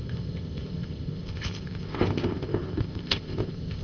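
A boat motor running steadily, a low rumble with a faint steady hum over it. A few sharp clicks and rattles, the loudest about halfway in, come from the crankbait and its hooks as they are worked out of a crappie's mouth.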